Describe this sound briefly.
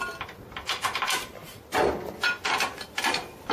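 Small steel hardware being handled: carriage bolts, lock washers and nuts clinking, and a steel plow frame bracket knocking against the tractor frame as it is fitted by hand. Irregular clicks and clinks, some briefly ringing.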